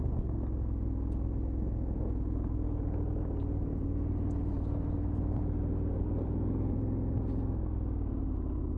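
Adventure motorcycle engine running steadily at an even pace while the bike rolls along on a ride.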